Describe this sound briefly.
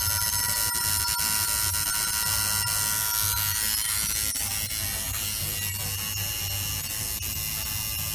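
Tattoo machine buzzing steadily while the artist works on skin.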